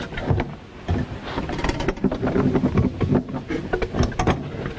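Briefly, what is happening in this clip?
Irregular clunks, clicks and scrapes of a hot tub jet pump being handled and set back into place in the spa cabinet.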